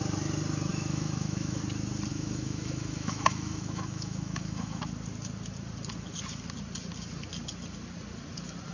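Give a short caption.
Outdoor background.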